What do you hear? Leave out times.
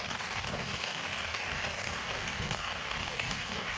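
Heavy rain pattering steadily on a clear plastic bike-umbrella canopy, a dense, even hiss with a low rumble underneath.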